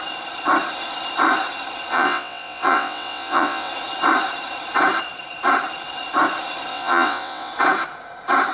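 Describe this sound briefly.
Sound-decoder steam locomotive exhaust beats from the loudspeaker of a 1:32 DR class 52 model.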